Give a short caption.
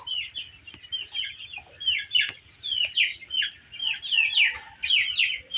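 Continuous high chirping.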